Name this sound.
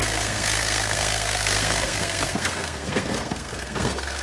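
backhoe loader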